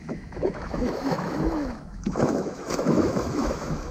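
Water lapping against the hull of a Gheenoe LowTide 25 microskiff, with light wind and a few soft knocks.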